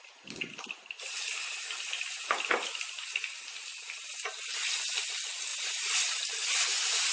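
Spice paste sizzling in hot oil in a wok, a steady hiss that begins after a few light knocks and grows louder about four and a half seconds in.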